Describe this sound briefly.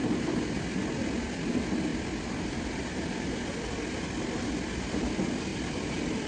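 Metro train running through a tunnel, heard from inside the carriage.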